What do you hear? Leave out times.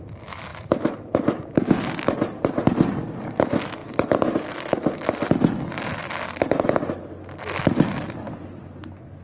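Fireworks display.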